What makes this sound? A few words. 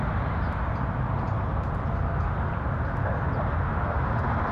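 ambient noise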